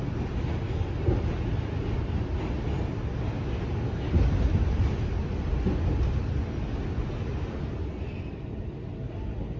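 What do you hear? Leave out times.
New York City Subway A train car running along the track, heard from inside the car.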